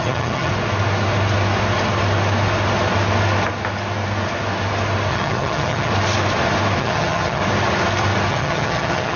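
Steady low hum of a running electric appliance motor, unchanging throughout, with a light knock about three and a half seconds in.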